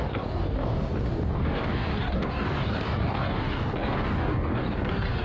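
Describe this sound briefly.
Loud, steady wind rush buffeting the microphone of a motorcycle riding at road speed, with engine and road noise mixed in beneath it.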